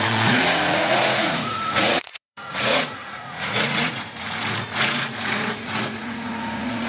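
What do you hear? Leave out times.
Clydesdale monster truck's engine running loud, its revs rising and falling several times.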